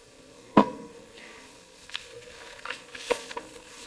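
A single sharp thump with a short ring about a second in, followed by a few light clicks and taps, over a faint steady hum.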